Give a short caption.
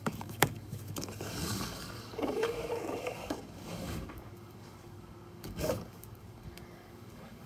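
Handling noise from a shore-power extension cord being untangled and carried over paving stones.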